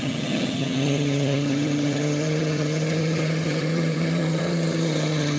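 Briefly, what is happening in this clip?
Single-turbo 360-cubic-inch diesel hot stock pulling tractor at full throttle through a pull.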